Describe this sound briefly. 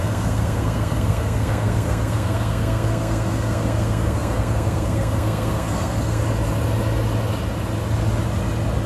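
Gleaner A76 tracked combine running steadily under load while harvesting soybeans: a deep, even engine hum over the rush of its threshing and header machinery.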